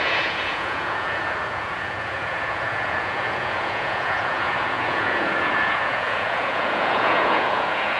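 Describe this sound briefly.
Airbus A320 airliner's jet engines on approach to landing: a steady rushing noise with a thin whine.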